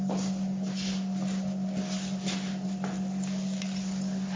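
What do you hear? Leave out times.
A steady low hum with scattered clicks and knocks over it.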